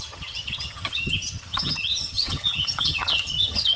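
Small songbirds chirping busily: many short chirps, several of them falling in pitch, over a low background rumble.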